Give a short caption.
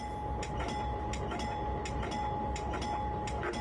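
Diesel locomotive's horn sounding three long blasts over the low drone of its engine. On the third blast the locomotive strikes a vehicle at a crossing with a loud crash.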